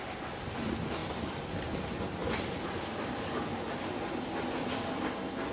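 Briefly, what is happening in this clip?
Burg HKDD-E bin unloader running, its rotating brush roller metering potatoes out of a tipped wooden crate.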